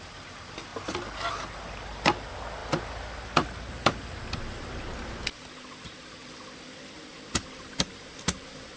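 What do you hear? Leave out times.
Machete blade chopping into green bamboo poles: sharp, irregular strikes throughout.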